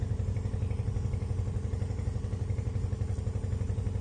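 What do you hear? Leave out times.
A motor running steadily with a low, even hum that never changes pitch.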